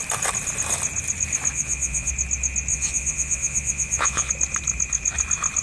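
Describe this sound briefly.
Crickets chirping in a steady, fast-pulsing high trill.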